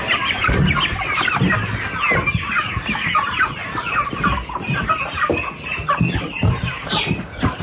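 A crowded flock of chickens, largely white meat birds, clucking and chirping in many overlapping short calls, with occasional thumps.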